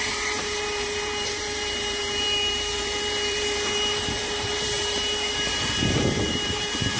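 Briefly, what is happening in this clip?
Voroly 12-volt handheld car vacuum cleaner running with a steady high whine as its nozzle sucks dirt from a car's cup holder.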